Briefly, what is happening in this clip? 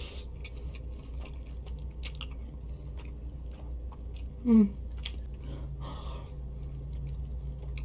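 Close-miked chewing of spaghetti in tomato sauce.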